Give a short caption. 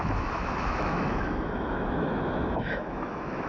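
Steady rush of running water from the mat racer slide's flowing lanes and wet runout, an even hiss throughout.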